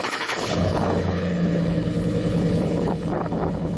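Pickup truck's engine starting about half a second in, then running at a steady idle heard from the exhaust side.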